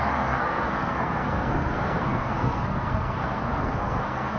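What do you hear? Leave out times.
Street traffic on a town road.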